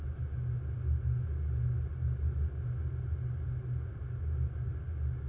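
Steady low rumble on the flight deck of a Boeing 777 on short final approach: airflow and engine noise heard through the cockpit.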